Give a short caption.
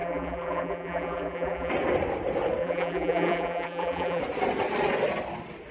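Fighter jet flying past overhead.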